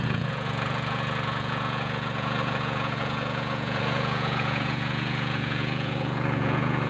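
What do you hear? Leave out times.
7 hp mini power tiller's air-cooled petrol engine running steadily under load as its rotary tines churn through hard, stony soil.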